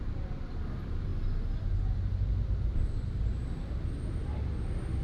龍德公園, Daxi Dist. - small park
Small park, The plane flew through, traffic sound, birds sound